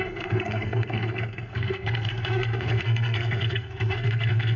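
Fishing boat's engine and deck machinery running with a steady low hum, with irregular clattering as snow crabs tumble out of a crab pot onto a steel sorting table.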